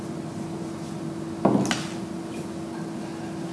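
A wooden rolling pin set down on a worktable: a single knock a little under one and a half seconds in, followed at once by a short crisp click, with a few faint ticks later. A steady low hum lies underneath.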